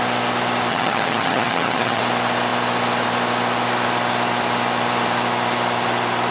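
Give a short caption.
Light high-wing aircraft's piston engine and propeller running steadily in cruise, heard from inside the cabin: an unchanging low hum with a hiss over it.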